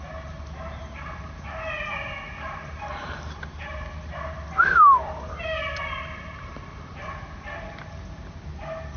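Rabbit-hunting dogs giving faint, repeated drawn-out cries, each dropping slightly in pitch, as they work a rabbit's trail. About four and a half seconds in, one dog lets out a single loud, sharp cry that falls steeply in pitch.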